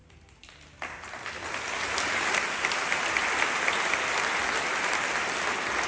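Large audience applauding, starting suddenly about half a second in and quickly building to a steady, loud ovation.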